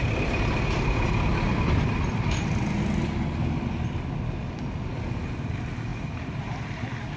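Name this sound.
traffic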